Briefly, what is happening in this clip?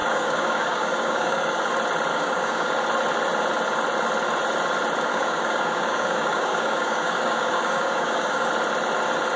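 Film projector running: a steady, unchanging whir with an even hum through it.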